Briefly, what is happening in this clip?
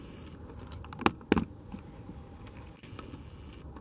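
Handheld camera being moved and handled.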